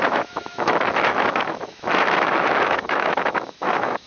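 Wind buffeting the microphone in gusts: loud rushing surges about a second long, broken by brief lulls.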